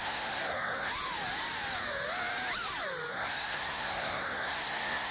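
GEPRC Cinelog 35 cinewhoop's brushless motors and ducted propellers whining in fast flight. The pitch swoops down and back up as the throttle is chopped and punched, most sharply about half a second in and again about three seconds in, with smaller dips in between.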